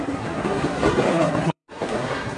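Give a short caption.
Electric commuter train running at speed, heard from inside the carriage: a steady rumble of wheels on rails.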